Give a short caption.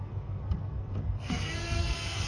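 Cordless drill-driver backing out six screws one after another from a dehumidifier's plastic back cover.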